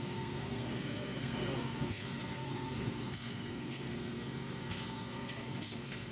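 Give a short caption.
Fully automatic PET bottle blow moulding machine running with a steady hum, broken by several short, sharp hisses of compressed air from its pneumatic system.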